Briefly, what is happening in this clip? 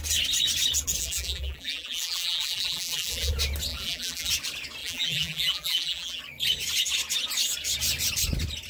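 A flock of budgerigars chattering.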